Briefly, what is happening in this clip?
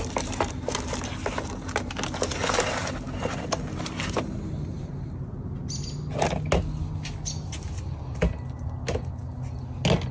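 Handling noise from a blue plastic scoop with a muskrat in it, being carried and tipped out onto concrete: rustling, scrapes and scattered clicks.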